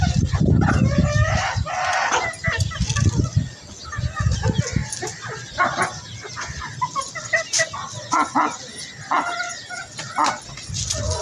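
Aseel chickens clucking: a run of short, repeated clucks and calls throughout, with a low rumble in the first two seconds.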